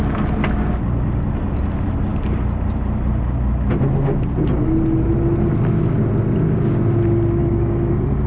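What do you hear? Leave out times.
Fishing boat's engine running steadily.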